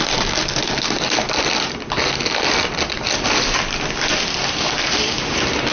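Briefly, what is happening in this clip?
Clear plastic sleeve crinkling as it is pulled off a rolled diamond-painting canvas, in irregular crackles throughout.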